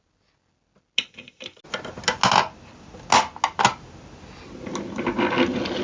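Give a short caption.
Small plastic toys being handled.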